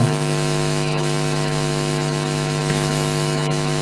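A steady electrical hum holding one pitch, with a faint buzz above it. It runs on unchanged in a pause of the voiceover. The tail of a spoken word fades out in the first moment.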